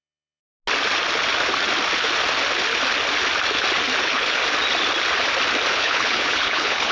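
Steady rush of running water that starts abruptly about a second in.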